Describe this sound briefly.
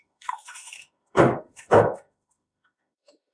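Handfuls of soaked basmati rice dropped into a pot of boiling water, each landing with a short splash.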